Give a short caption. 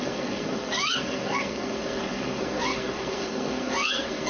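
A young butcherbird begging to be fed.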